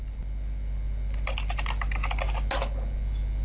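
Typing on a computer keyboard: one keystroke just after the start, a quick run of keystrokes around the middle, then one sharper click about two and a half seconds in, all over a steady low hum.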